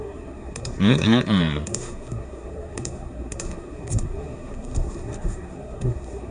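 Computer mouse and keyboard clicks, scattered and soft, as someone searches on a computer. About a second in there is a brief louder sound whose pitch slides up and down, and several soft low thumps follow later.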